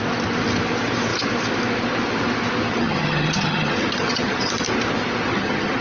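Cardstock pieces being handled and pressed down on a glass cutting mat: a few sharp clicks and taps, the loudest about three and a half seconds in, followed by a quick cluster of smaller ticks, over faint room hiss.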